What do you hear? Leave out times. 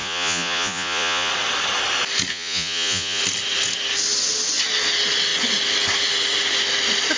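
Vacuum cleaner running with a steady hiss.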